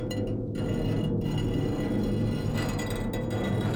quarry, metal shed, Marušići, Croatia - void voices - stony chambers of exploitation - metal shed
dry leaves, with sharp flat carved stone in hand, touching the walls and objects inside - metal thing and plastic chair ...
22 July 2015, ~19:00